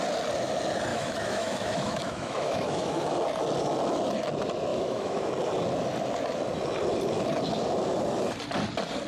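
Skateboard wheels rolling steadily over a concrete skatepark surface, with a few sharp knocks about nine seconds in.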